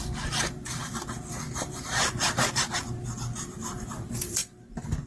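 Paper being handled and placed on a craft table: a run of irregular short scraping strokes, with a sharp click about four seconds in.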